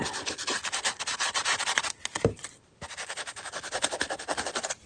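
Ink blending tool scrubbed quickly over ridged corrugated cardboard, making a rapid, scratchy rubbing. It pauses briefly twice, around two and three seconds in, and stops just before the end.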